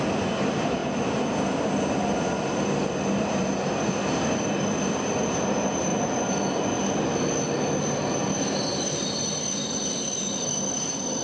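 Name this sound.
train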